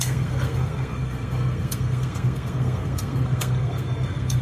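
Scattered metal clicks from a wrench working on a six-cylinder diesel engine's cylinder head. Two sharp clicks come right at the start, then single clicks about every half second to a second, over a steady low hum.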